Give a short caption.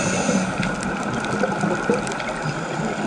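Underwater sound through a diving camera's housing: a scuba diver's regulator breathing.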